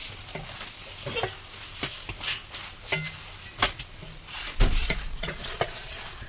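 Wooden spatula scraping and knocking against a metal frying pan as a laccha paratha is pressed and turned while it toasts, over a faint sizzle. There are about a dozen short scrapes and taps, with the loudest knock about five seconds in.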